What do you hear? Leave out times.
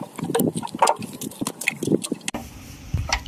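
Irregular small clicks, taps and scratching as hands work at the metal panels and fittings of a power tiller.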